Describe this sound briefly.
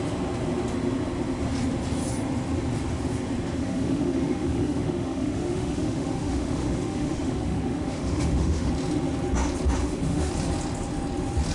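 Stadler Citylink tram-train heard from inside the passenger car as it pulls away and runs along the line: a steady rumble of running gear and motors.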